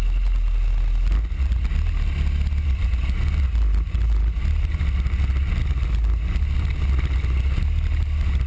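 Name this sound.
motor scooter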